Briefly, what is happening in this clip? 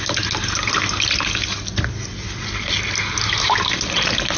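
Hands squeezing, tearing and kneading a glittery slime in a bowl.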